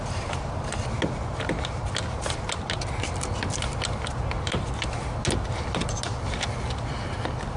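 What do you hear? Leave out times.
Scattered sharp metallic clicks and ticks from a screwdriver turning the screw of a metal hose clamp on a radiator hose, loosening it, over a low steady hum.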